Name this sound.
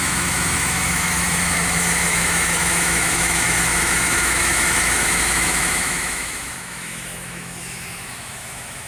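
truck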